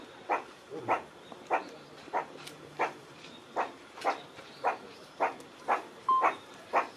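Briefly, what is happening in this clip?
Meerkat calling.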